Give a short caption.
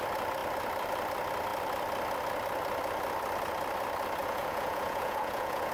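Truck engine idling steadily, an even drone that holds at one level without revving.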